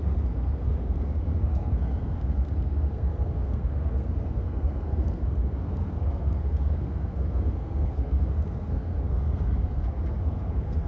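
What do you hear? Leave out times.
Steady low rumble of a Shinkansen bullet train running at speed, heard from inside the passenger cabin.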